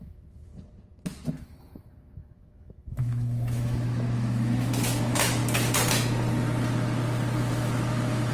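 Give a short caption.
ProTemp Sun-Stream PT-70-SS radiant kerosene heater switched on for its first start: a click.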